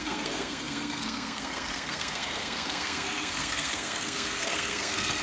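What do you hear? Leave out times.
Märklin model train running on the layout's metal track.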